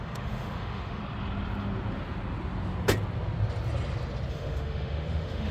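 Wind buffeting the microphone in a steady low rumble, with one sharp click about three seconds in.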